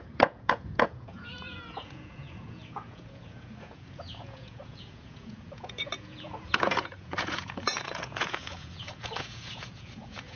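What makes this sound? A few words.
mortar and pestle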